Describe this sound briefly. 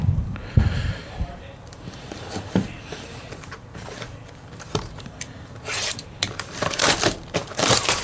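A trading-card hobby box being opened and its foil-wrapped card packs pulled out and stacked: irregular crinkling and tearing of wrappers, with scattered light taps of cardboard and packs on the table.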